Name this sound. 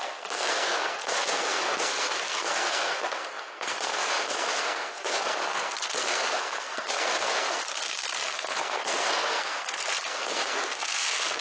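fireworks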